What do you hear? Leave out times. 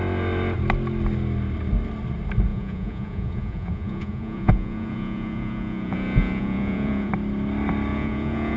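Supercharged V8 of a Holden VE Commodore heard from inside the cabin on a track lap. It revs up and falls away again and again as the car accelerates and slows between corners, with a few sharp knocks along the way.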